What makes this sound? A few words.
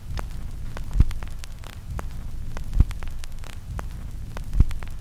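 soundtrack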